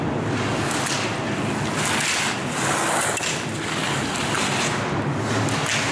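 Skis scraping over hard indoor snow through a run of slalom turns, in swells of hiss about every second, mixed with wind rush on the microphone of a camera skiing behind. A steady low hum runs underneath.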